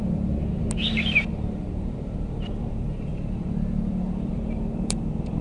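Outdoor background with a steady low rumble, a short bird chirp about a second in, and two sharp clicks.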